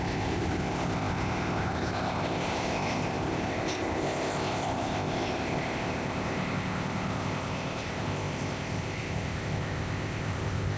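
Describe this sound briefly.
Road traffic passing along a street: vehicle engines and tyre noise.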